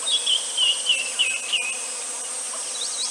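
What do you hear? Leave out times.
Bush ambience: a steady, high-pitched insect drone.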